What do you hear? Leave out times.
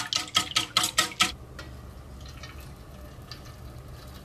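Kitchen prep sounds: a plastic egg carton clicking open, eggs knocked on a stainless steel bowl, a short pour of milk.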